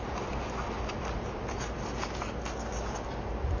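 Hands working a small black plastic projector box: a steady rustling scrape with light clicks.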